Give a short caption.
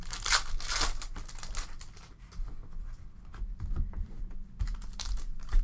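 Silver foil wrapper of a hockey trading card pack being torn open and crinkled by hand, with irregular crackles.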